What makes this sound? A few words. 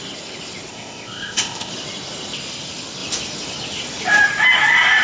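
rooster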